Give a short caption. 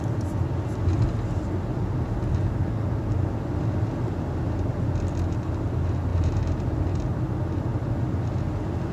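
Car cabin road noise while driving: a steady low rumble of tyres and engine.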